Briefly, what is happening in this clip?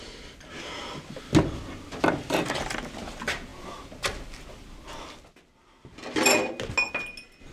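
Scattered knocks and clicks of handling and movement in a small room.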